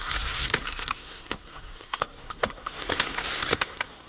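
Motorcycle drive chain on a Ducati DesertX giving irregular light clicks and rattles as it is lifted and worked by hand to check its slack, over a faint steady hiss. The chain has about a thousand kilometres on it and barely needs adjusting.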